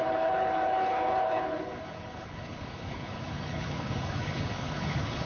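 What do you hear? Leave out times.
Locomotive's Nathan K3HA three-chime air horn sounding the grade-crossing signal: long, long, short, long. The last blast drops in pitch as the lead unit passes. Between the blasts the diesel locomotives and train rumble louder as they draw near.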